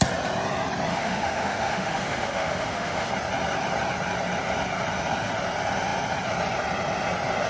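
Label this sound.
gas torch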